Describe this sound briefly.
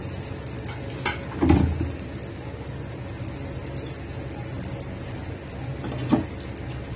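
Athirasam, a rice-flour and jaggery dough disc, deep-frying in hot oil in a steel kadai with a steady sizzle. A few sharp clinks of a utensil on the pan cut through it.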